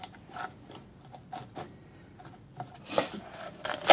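Scissors cutting through the shell of a live sea urchin: a series of short snips and cracks, scattered at first and coming closer together in the last second or so.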